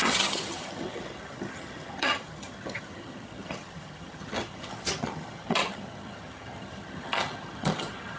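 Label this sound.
door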